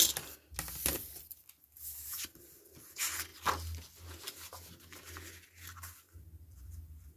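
Paper and card being handled on a cutting mat: short swishes and scrapes as a freshly trimmed card and its cut-off strips are slid out from under a clear acrylic ruler, then soft rustling as the card is picked up and turned over.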